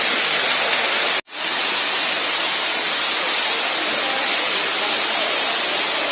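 Steady rush of falling water, as from an indoor waterfall, cut off for an instant about one and a half seconds in and stopping abruptly near the end.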